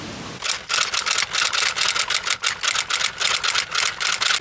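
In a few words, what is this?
clicks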